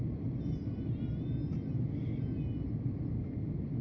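Steady low rumble of an Airbus A330-200 airliner in flight, heard from inside the passenger cabin: engine and airflow noise.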